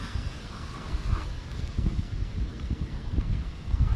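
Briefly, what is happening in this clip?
Rain falling on pond water, with wind buffeting the microphone in uneven low rumbles. A few sharp clicks stand out over it.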